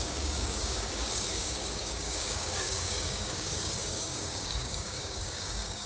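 Hash browns sizzling on a hot flat-top griddle: a steady frying hiss over a low, even rumble.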